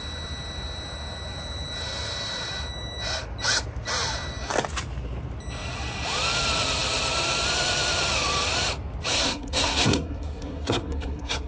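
Cordless Ryobi drill driving screws into a van door panel: the motor runs briefly about one and a half seconds in, then for about two and a half seconds with its pitch wavering under load. A few sharp knocks come midway and near the end, the last two the loudest.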